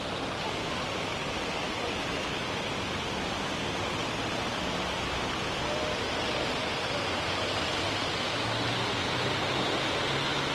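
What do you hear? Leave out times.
Water splashing steadily from a public fountain.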